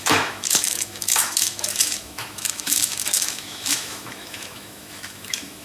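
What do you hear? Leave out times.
Irregular scratching, rustling and crinkling close to the microphone, with scattered sharp clicks.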